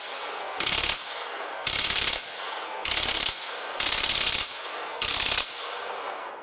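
A full-auto FN P90 in 5.7×28 mm (a PS90 converted to a machine gun) fires a string of short bursts of rapid shots, about one burst a second, with a ringing echo after each. About six bursts fall in this stretch, plus the tail of one that starts just before it.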